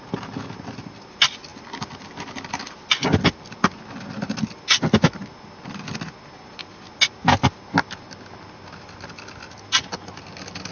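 A screwdriver undoing the screws of a composite fibreglass-plastic equipment case while the case is handled and turned over: scattered sharp clicks and knocks, some in quick pairs, with soft scraping between them.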